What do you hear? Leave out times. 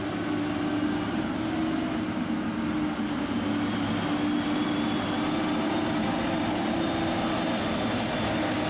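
Claas Lexion combine harvester running steadily.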